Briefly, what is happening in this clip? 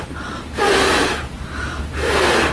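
A person blowing air hard through the lips, straight down onto wet acrylic paint, in about six blows with short pauses for breath, the first the longest; the blowing pushes the paint rings outward into a bloom.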